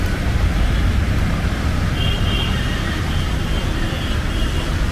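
Road traffic on a city main road: a steady low rumble of passing vehicles with a wash of tyre noise, and a few faint short high-pitched tones about two to four seconds in.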